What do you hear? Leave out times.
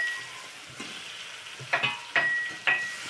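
Onion, tomato and ginger-garlic paste sizzling in oil in a black wok.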